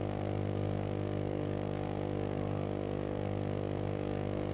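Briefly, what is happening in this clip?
6040 CNC router's high-speed spindle, turning about 35,000 RPM, driving a TiAlN-coated end mill through 5 mm aluminium at 0.5 mm depth per pass: a steady machine whine made of several held tones with cutting noise over it. The sound shifts abruptly several times as the tool path changes.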